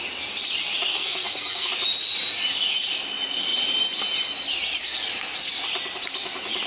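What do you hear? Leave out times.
Dawn chorus of songbirds: many birds singing over one another in a dense, even run of quick high notes.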